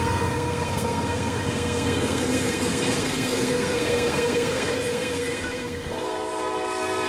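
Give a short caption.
Passing diesel freight trains: locomotive air horns sound in several long blasts.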